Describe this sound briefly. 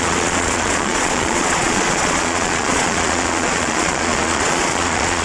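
A shallow, rocky river rushing over stones and small rapids.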